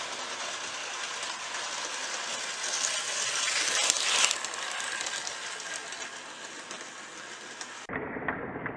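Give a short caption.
Hornby Class 50 OO gauge model diesel locomotive running smoothly around the track, its small electric motor whirring and its wheels rolling on the rails.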